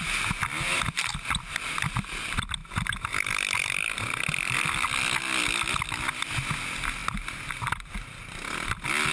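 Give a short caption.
Dirt bike engine running hard and revving up and down through gear changes and over jumps, under heavy wind buffeting on the camera microphone.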